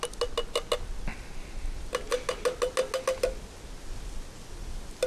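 Metal cans of mixed vegetables being knocked rapidly, about six knocks a second, each knock ringing briefly, to shake the last of the vegetables out into a cast-iron Dutch oven. The knocks come in two quick runs, then once more near the end.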